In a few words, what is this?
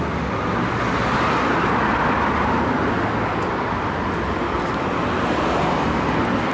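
road traffic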